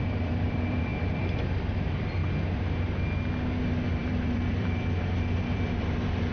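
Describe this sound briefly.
A vehicle engine running steadily.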